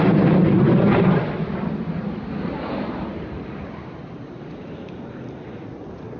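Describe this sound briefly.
McDonnell Douglas F-15 fighter jet's twin turbofan engines during a flypast.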